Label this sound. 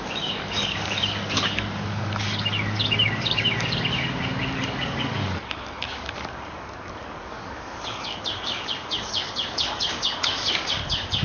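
birds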